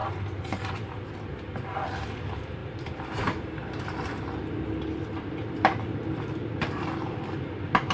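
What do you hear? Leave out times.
Spoon stirring a thick, simmering pot of glutinous rice in coconut milk in a nonstick saucepan, with irregular knocks and scrapes against the pan's sides over a low steady hum.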